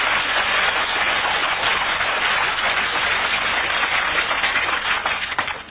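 Audience applauding, a dense steady clapping that dies away quickly near the end.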